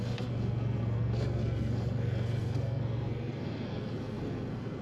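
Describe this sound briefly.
Ford Mustang driving on a rain-wet road: a steady low engine drone over tyre and road noise.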